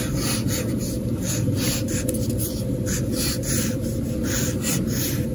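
Graphite pencil scratching on paper in a series of short strokes, about two to three a second, as small square shapes are drawn. The strokes stop shortly before the end.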